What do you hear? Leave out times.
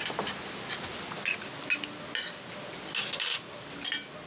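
Metal spoons and forks clinking and scraping against ceramic plates and a soup bowl during eating.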